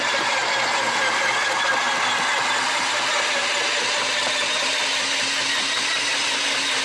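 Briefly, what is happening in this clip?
Sun Joe electric wood chipper running continuously as brush branches are fed in and chewed into chips, its motor whine sagging in pitch and recovering as it takes the load.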